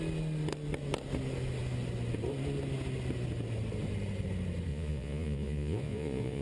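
Suzuki Bandit 650 S's inline-four engine heard from the bike itself as it slows: the engine note falls in pitch, with a few sharp clicks about a second in, then runs on at lower revs, rising slightly near the end. Wind rumbles over the microphone throughout.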